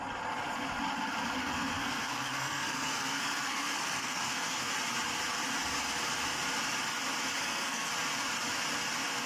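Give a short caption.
A few light knocks.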